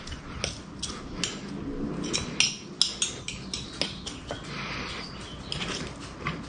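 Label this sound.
forks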